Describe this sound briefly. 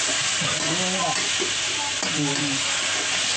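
Chopped onions and tomatoes sizzling in oil in a steel kadhai over a low flame, stirred with a metal spatula that scrapes and clicks irregularly against the pan.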